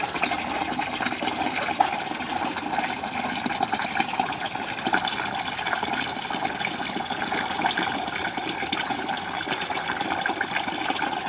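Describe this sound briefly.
Thin stream of water pouring from a timer valve at the bottom of a hanging five-gallon bucket into a plastic bucket below, a steady splashing trickle as the bucket drains.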